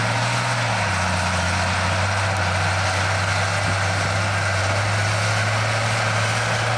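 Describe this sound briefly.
Heavy diesel engine of earthmoving machinery running steadily.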